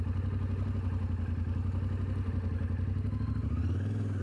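Yamaha Ténéré 700's parallel-twin engine running steadily while riding, heard from the rider's own bike; the engine note dips briefly about three and a half seconds in, then picks up again.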